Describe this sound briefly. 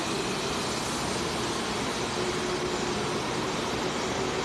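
Taiwan High Speed Rail 700T train pulling out of an underground platform and picking up speed: a steady rumble of wheels and motors with a faint hum that grows gradually louder.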